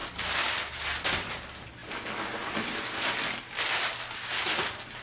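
Crumpled packing paper crinkling and rustling in uneven surges as wads of it are pulled out of a new backpack diaper bag.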